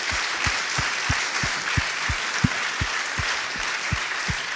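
An audience applauding, with close, even claps about three a second coming through as low thumps from a person clapping while holding the microphone.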